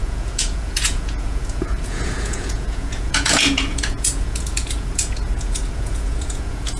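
A screwdriver prying and scraping at the terminals and wrap of a cylindrical-cell battery pack as it is handled: faint scattered clicks and scrapes, with one louder crackly scrape about three and a half seconds in.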